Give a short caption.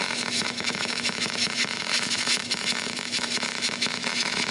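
MIG arc welding: a steady, dense crackle and sizzle of the welding arc as a weld bead is laid on a steel plate, over a low steady hum.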